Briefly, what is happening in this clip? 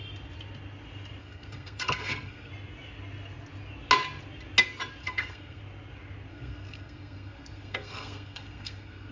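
A metal spoon scooping thick chicken masala gravy out of an aluminium pot, scraping and knocking against the pot, with a few sharp clinks.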